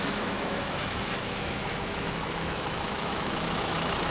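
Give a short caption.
Honda CB1300 Super Bol d'Or's inline-four engine idling through a TSR hand-bent titanium full exhaust.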